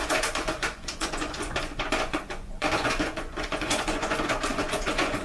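Beef broth poured into a thin disposable aluminum foil baking pan, the stream pattering and crackling on the ridged foil bottom as rapid ticks. The sound breaks off briefly a little under three seconds in, then carries on.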